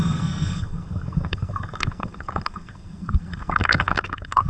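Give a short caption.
Scuba diver's exhaled breath bubbling out of the regulator underwater.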